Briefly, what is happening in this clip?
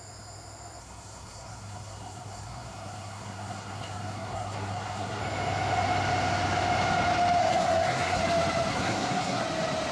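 CSX double-stack intermodal freight train approaching and rolling past.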